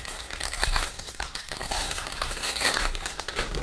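Plastic wrapper of a biscuit package being opened and handled, crinkling and crackling throughout.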